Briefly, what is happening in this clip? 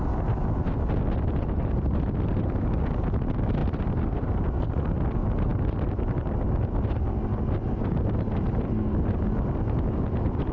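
Heavy wind buffeting the microphone on a bass boat running at speed, with the Mercury outboard's steady drone and rushing water underneath. The noise holds at one loud level throughout.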